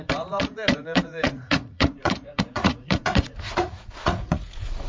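Curved hand adze (keser) chopping into the inside of a mulberry-wood saz bowl being hollowed out. Rapid, even strokes, about four a second, each a sharp woody chop, becoming softer and closer together near the end.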